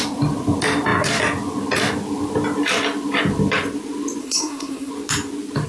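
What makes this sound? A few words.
plastic toy pieces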